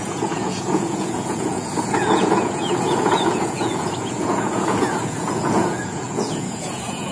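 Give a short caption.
Outdoor village ambience: birds calling and chickens clucking over a busy background noise, with a thin steady high tone.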